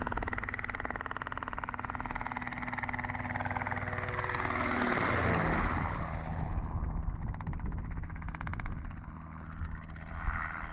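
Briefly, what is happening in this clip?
Robinson R22 helicopter flying low overhead.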